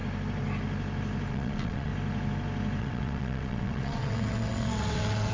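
Mini excavator's diesel engine running steadily. About four seconds in, its note steps up and gets louder, and a thin higher whine joins it.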